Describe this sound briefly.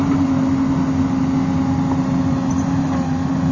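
Hyundai crawler excavator's diesel engine running steadily under digging load.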